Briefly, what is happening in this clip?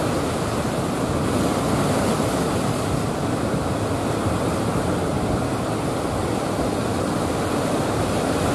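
Steady rush of surf and choppy water breaking in a shallow river mouth, with wind on the microphone.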